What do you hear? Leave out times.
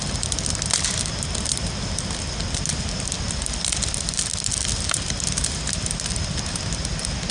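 Open bonfire of old barn boards burning: scattered sharp crackles and pops over a steady low rumble.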